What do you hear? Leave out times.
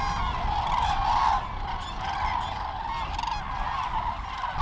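A large flock of common cranes (Grus grus) calling together: many overlapping trumpeting calls blend into one continuous chorus as the birds leave the fields in flight.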